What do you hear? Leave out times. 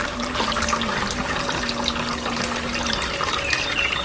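Raw chicken pieces being rubbed and turned by hand in a shallow stone mortar of ground-coriander marinade: wet squelching with small drips and trickles of liquid.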